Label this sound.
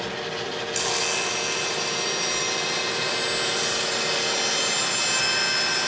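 bandsaw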